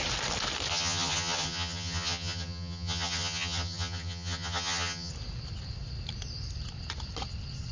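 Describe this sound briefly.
Dry leaf litter and undergrowth rustling and crackling as someone moves and handles plants.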